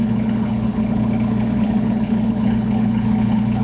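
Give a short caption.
1999 Chevrolet S10's 2.2-litre four-cylinder engine idling steadily through true dual Flowmaster Street mufflers, heard at the tailpipes. It has a loud, raspy exhaust note, with an airy hiss that the owner puts down to a leak in the exhaust manifold.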